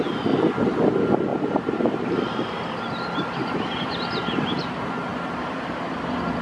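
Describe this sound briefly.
Steady rumble of road traffic mixed with wind gusting on the microphone.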